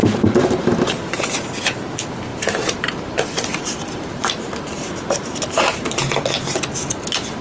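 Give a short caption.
Hands handling and pressing pieces of cardstock onto a paper album page.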